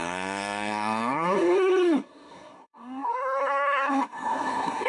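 A cow mooing twice close by: one long moo of about two seconds that rises in pitch toward its end, then after a short break a second, shorter moo.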